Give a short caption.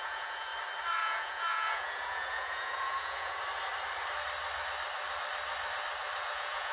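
Sound-equipped N scale Erie Lackawanna SD45 model locomotive playing its recorded diesel sounds through its tiny speaker.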